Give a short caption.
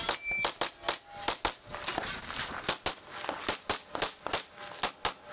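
Handgun fire at close range: dozens of sharp pistol shots in quick succession, many in rapid pairs of two shots on each target.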